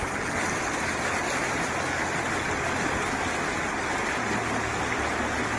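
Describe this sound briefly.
Muddy flash-flood water rushing down a street, a steady rushing noise.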